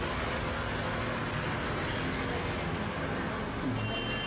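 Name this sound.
background noise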